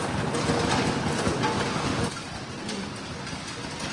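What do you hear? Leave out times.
Optical colour sorting machine running a load of gum arabic lumps: a dense, steady rattle and crackle of the pieces feeding through, with rapid clicks throughout.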